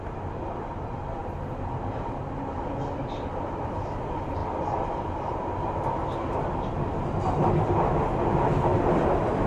Underground to Piccadilly Circus
Underground train approaching Piccadilly Circus station